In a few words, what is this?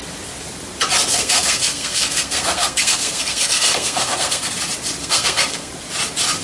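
tissue paper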